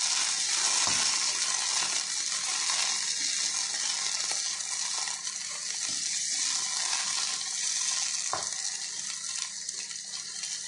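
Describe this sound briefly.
Chicken pieces sizzling in hot oil in a nonstick frying pan while being stirred with a spatula, with a few sharp knocks of the spatula against the pan.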